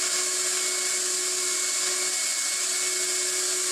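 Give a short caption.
Shop vacuum switched on abruptly and running steadily, its motor whining as it draws sawdust through a hose into a homemade bucket cyclone dust separator.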